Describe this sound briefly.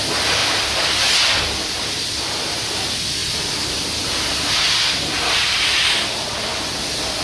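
Steady hiss with a few louder rushes.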